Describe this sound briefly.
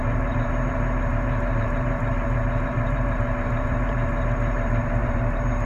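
Heavy-equipment engine idling at a steady, unchanging pitch, heard from inside its cab.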